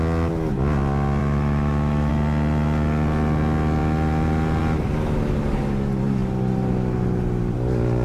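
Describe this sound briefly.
Yamaha R15 single-cylinder engine with a full aftermarket exhaust system, running loud and deep-toned while the bike is ridden at a steady throttle.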